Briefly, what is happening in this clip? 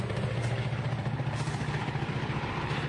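Metra diesel locomotive and its train pulling away.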